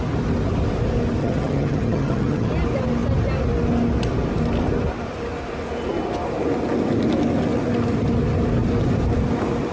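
Roadside traffic at a busy curb: the steady drone of an idling city transit bus's engine, with cars moving past and a vehicle swelling past about six and a half seconds in.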